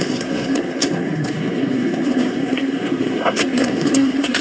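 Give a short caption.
Small metal parts clinking as new bolts, lock plates and nuts are fitted by hand to a steel motorcycle rear sprocket and its carrier.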